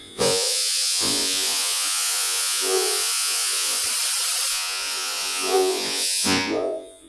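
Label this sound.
hiss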